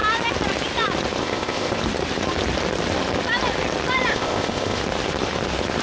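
Steady rain pattering down, a dense hiss of many drops. A few short high chirps come through near the start and again around the middle.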